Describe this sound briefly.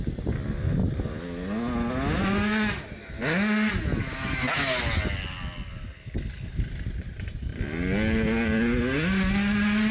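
Yamaha YZ85's two-stroke single-cylinder engine revving hard in bursts, the pitch climbing and dropping back at each gear change.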